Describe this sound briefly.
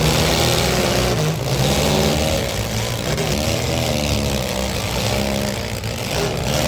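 Engines of several compact demolition-derby cars revving hard, the pitch climbing and falling back again and again as they run under load.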